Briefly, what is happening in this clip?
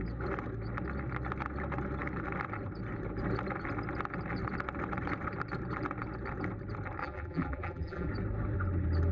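Polaris RZR side-by-side's engine running as it drives a dirt trail, its pitch rising and falling with the throttle.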